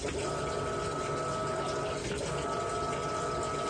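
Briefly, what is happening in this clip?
Electrolux LAI17 17 kg top-load washing machine agitating a load of towels in water.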